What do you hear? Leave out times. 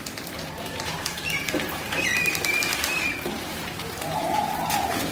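Mice scrabbling over a plastic bucket and a rubber balloon: a rapid patter of small scratching clicks from their claws. A few short bird calls sound in the background.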